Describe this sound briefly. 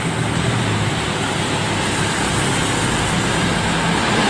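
Road traffic passing at night: cars and trucks drive by one after another, the engines and tyres swelling and fading with each pass.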